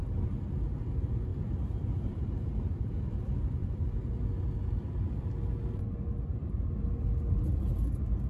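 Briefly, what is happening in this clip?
Steady low rumble of a vehicle at highway speed, heard from inside the cab: engine and tyre-on-asphalt road noise.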